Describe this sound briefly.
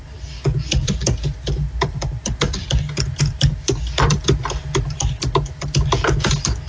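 Typing on a computer keyboard.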